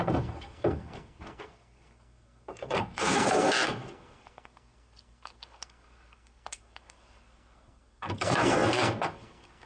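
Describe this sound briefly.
Sheet-metal lint filter housing clattering as it is fitted back into the dryer's base.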